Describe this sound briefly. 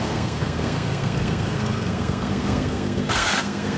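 Minibus (angkot) engine running at idle through its aftermarket twin-pipe exhaust, just after being started.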